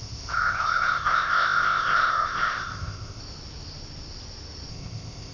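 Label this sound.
animal call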